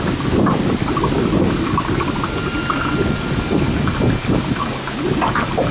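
Small waves lapping and slapping against the hull of a small boat, with wind buffeting the microphone.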